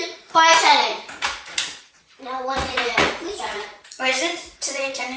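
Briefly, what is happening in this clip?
Children's voices talking and calling out over one another in a small room.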